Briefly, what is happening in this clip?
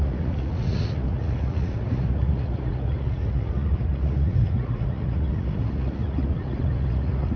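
Wind buffeting the microphone over a steady low rumble aboard a small boat at sea, with a couple of faint knocks.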